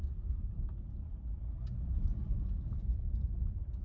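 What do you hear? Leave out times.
Steady low rumble of a moving vehicle, uneven in level.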